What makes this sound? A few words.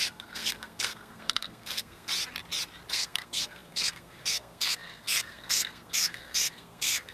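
sandpaper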